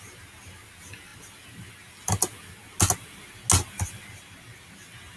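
Sharp clicks from computer controls: a quick pair a little over two seconds in, then single clicks near three seconds and just before four seconds, the one just before four seconds the loudest, over faint room hiss.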